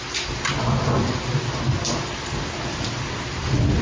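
Heavy rain falling steadily with low rolling thunder, the rumble swelling about half a second in and again near the end. A few sharp ticks stand out above the rain.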